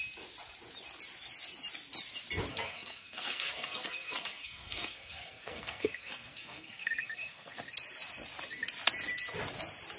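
Cattle grazing close by, tearing and chewing grass in irregular crunches, while small birds chirp in repeated high, thin notes.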